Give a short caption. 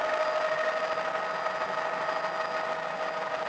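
Small helicopter's engine and rotors heard from inside the cabin through take-off and low flight: a steady whine over a constant mechanical drone.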